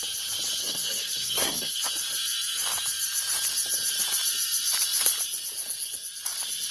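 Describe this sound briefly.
Insects trilling in a steady, high, rapidly pulsing chorus, with irregular close rustles and knocks underneath.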